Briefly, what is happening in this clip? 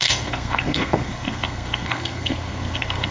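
Close-miked eating of Dungeness crab: chewing with scattered sharp clicks as meat is picked from the shell and eaten.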